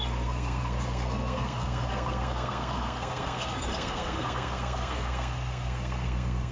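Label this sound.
heavy machinery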